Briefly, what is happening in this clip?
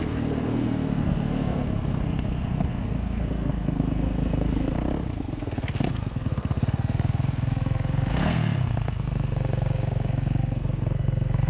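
Yamaha YZ450F four-stroke single-cylinder dirt bike engine being ridden, revving up and down, heard from the rider's helmet with knocks and clatter from the rough track.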